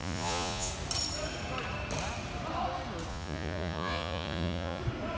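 Reverberant hall babble of distant voices, broken by several sharp clacks, a few leaving a brief high metallic ring: steel training longswords clashing in a nearby bout.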